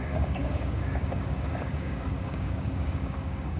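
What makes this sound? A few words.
motorcycle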